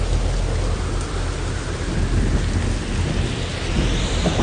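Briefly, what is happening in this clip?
Thunderstorm: steady heavy rain with rolling thunder.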